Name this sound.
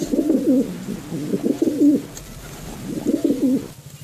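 pigeon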